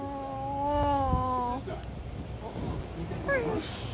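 A baby vocalizing: one long held, slightly wavering 'aah' of about two seconds, then a short falling squeal near the end.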